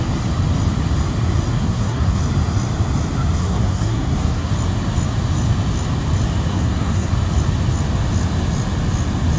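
Steady rushing roar of water pouring over a low-head dam's spillway, an unbroken noise heaviest in the low rumble.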